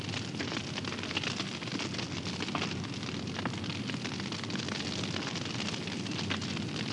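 Large fire burning: a steady low rumble with many small crackles throughout.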